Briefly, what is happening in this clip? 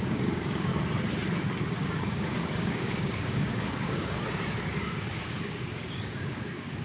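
Street traffic on a wet road: motorcycles and cars running and passing close by, with tyre noise on the wet asphalt.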